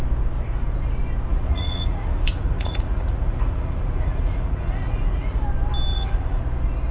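Cordless LED dental curing light giving short high beeps, twice about four seconds apart, marking the intervals of its curing cycle as it light-cures adhesive on a provisional bridge. A steady low hum runs underneath, and a few clicks come near the end.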